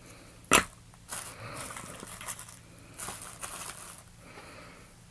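One sharp click of hard plastic about half a second in, then two stretches of bubble wrap and plastic wrapping crinkling and rustling as small plastic gumball football helmets are handled in a packed cardboard box.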